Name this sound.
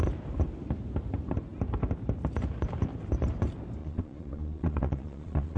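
fireworks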